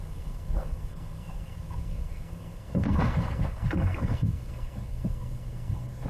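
Small waves slapping against the hull of a boat in a quick cluster of splashes about halfway through, over a low steady hum.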